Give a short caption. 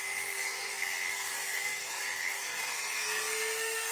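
Angle grinder's abrasive cutoff disc cutting deep into a steel vise: a steady, loud grinding with the motor's whine underneath.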